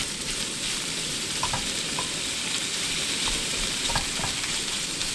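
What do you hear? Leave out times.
Diced lamb frying in a hot oiled pan.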